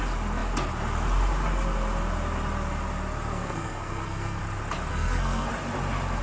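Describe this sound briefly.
Huina radio-controlled model excavator's electric motors running as its boom and bucket move.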